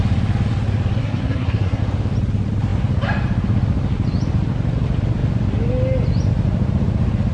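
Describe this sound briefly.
Small motorbike engine running steadily at a low pitch as it rides by.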